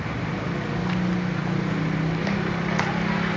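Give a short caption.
A steady low mechanical hum over background noise, with a few faint clicks.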